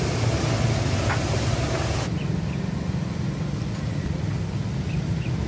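Muddy floodwater rushing through a dam's outflow, a dense steady rush. About two seconds in it cuts suddenly to a duller, lower rumble of the swollen river.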